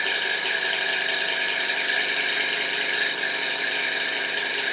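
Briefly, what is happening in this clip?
Small gamma-type Stirling engine running on with its burner flame put out, the flywheel, crank and pistons making a steady mechanical whir that grows slightly quieter as it coasts on its stored heat.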